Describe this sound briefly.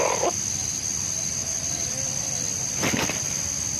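Two junglefowl roosters fighting.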